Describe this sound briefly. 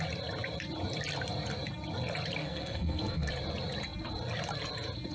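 Fisher & Paykel Pride top-loading washing machine agitating a load, water sloshing in the drum in a steady back-and-forth rhythm.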